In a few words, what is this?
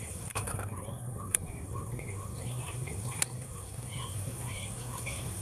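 bird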